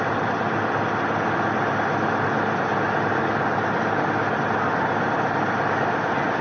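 Vehicle engines idling steadily, most likely the ambulances parked with their warning lights on; the sound holds even, with no change in level.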